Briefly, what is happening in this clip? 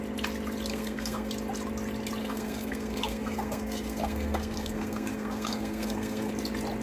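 A thin stream of water trickling from a small tap into water, with scattered small drips and splashes, over a steady low hum.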